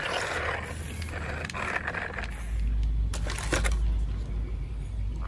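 A small toy electric gear motor whirring. About two and a half seconds in, a deep low rumble with a few clicks takes over.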